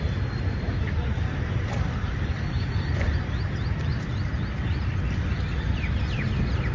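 Steady low outdoor rumble, with a few faint, short bird chirps in the second half.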